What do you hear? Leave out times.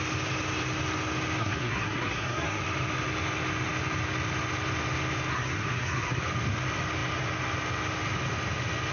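Combine harvester's engine and threshing machinery running steadily with a constant hum while it cuts ripe rice.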